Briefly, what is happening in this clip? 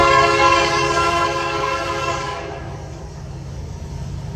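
Approaching diesel-hauled freight train led by CP 6644, an EMD SD70ACU: a low rumble slowly grows louder as it nears.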